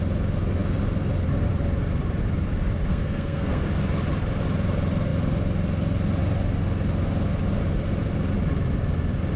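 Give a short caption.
2022 Kawasaki Z650's parallel-twin engine running steadily under way, with wind rush over the microphone.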